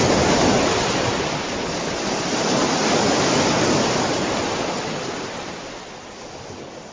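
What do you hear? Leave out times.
Sea surf on a sandy beach.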